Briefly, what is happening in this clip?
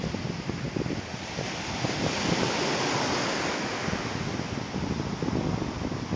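Surf washing on a sandy beach, with wind buffeting the phone's microphone.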